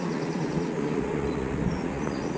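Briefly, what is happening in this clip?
Small birds chirping and singing.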